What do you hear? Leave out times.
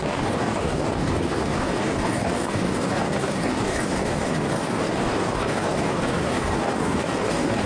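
Bell 206 JetRanger helicopter in flight, heard from inside with the doors off: steady, loud rotor and single-turbine engine noise mixed with wind rush.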